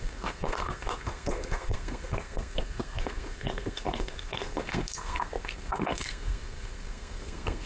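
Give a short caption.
Close-miked eating: a person biting and chewing dessert, with many irregular sharp clicks and mouth noises throughout.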